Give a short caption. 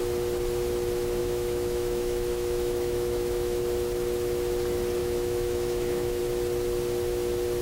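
A faint, steady hum made of two held tones, unchanging throughout.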